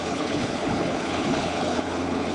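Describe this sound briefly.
Turbine aircraft running close by: a steady engine drone with a pitched whine and a rushing hiss.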